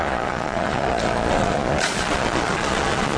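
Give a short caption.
Steady arena noise during an ice hockey game, with skating and a few sharp clicks of sticks and puck.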